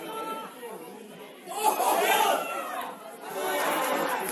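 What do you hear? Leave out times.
Indistinct shouting and chatter of players and spectators at a football match.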